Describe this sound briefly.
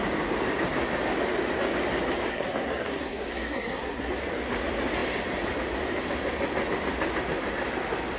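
Freight train of tank cars and other freight cars rolling past close by, with a steady rumble of steel wheels on rail. Short high-pitched wheel squeals come and go.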